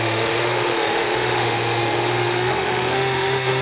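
Ford pulling tractor's diesel engine running flat out under full load as it drags the weight sled, a steady, loud engine note that creeps slightly higher in pitch.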